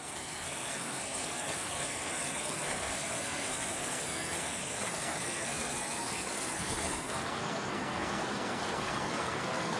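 Hailstorm: heavy hail and rain pelting down in a dense, steady hiss, changing slightly in character about seven and a half seconds in.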